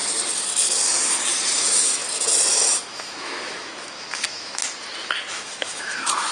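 Pen tip scratching on newsprint as it draws a circle, stopping abruptly about two and a half seconds in. A few small sharp clicks and taps follow, one louder than the rest.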